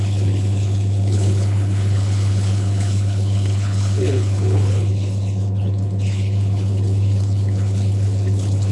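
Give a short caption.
Recirculating dog-bath pump running with a steady low hum while it sprays diluted shampoo water from the hand-held nozzle onto the dog's wet coat.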